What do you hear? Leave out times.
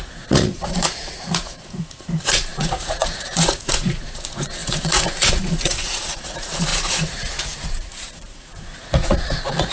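A Panini Mosaic blaster box of trading cards being torn open by hand, and its foil-wrapped packs handled: irregular tearing, scraping and crinkling of cardboard and wrapper.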